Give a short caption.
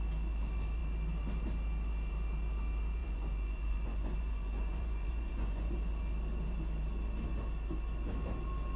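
Randen (Keifuku Electric Railroad) tram running along the Kitano Line, heard from beside the driver's cab: a steady, loud rumble of the moving car with a constant high whine over it and occasional clicks of the wheels over the rails.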